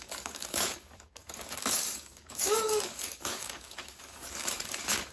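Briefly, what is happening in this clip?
Gift wrapping paper being torn and crinkled as a present is unwrapped, in irregular rustles with a few sharp rips.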